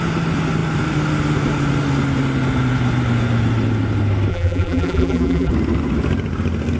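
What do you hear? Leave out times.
Honda CB1100SF X11's inline-four engine under way, with heavy wind rush on the helmet microphone.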